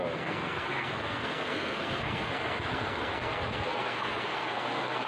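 Water running steadily along a narrow concrete drainage ditch, a constant even rush.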